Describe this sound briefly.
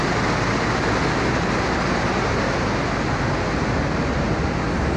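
Trenord Caravaggio (Hitachi Rock) double-deck electric train pulling out of the station after its doors close.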